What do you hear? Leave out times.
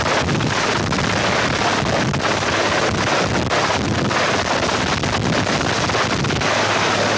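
Wind blowing over the microphone in open country: a steady, unbroken rushing noise with no pitched sound in it.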